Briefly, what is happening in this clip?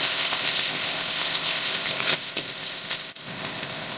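Sliced red onions and garlic sizzling in hot oil in a wok.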